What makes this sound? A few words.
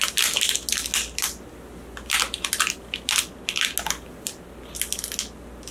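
plastic bag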